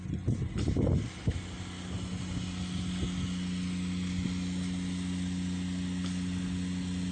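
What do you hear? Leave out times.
Steady low hum of a ship's onboard machinery running while the vessel lies at anchor.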